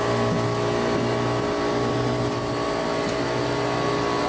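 An engine running steadily, an even hum made of several constant tones.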